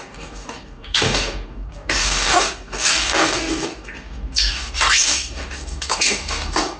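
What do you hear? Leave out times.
A styrofoam shipping box being opened by hand: the foam lid and inserts squeak and scrape against each other, with packing tape being pulled, in a series of irregular bursts.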